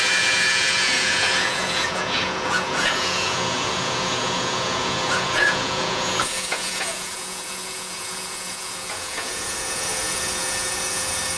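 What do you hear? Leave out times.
CNC lathe machining brass parts: a steady machine whine with a high cutting hiss, the sound shifting abruptly several times as the operation changes.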